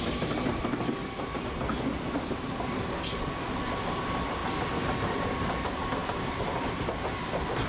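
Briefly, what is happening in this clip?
Train ride heard through an open carriage window: steady rumble of the wheels.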